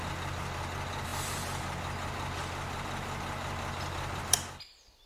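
Small electric motor of a toy concrete mixer running steadily as it turns the drum, a low hum with a hiss over it. It stops with a click about four and a half seconds in.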